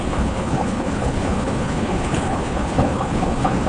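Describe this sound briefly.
Steady hiss and low hum from an open computer microphone.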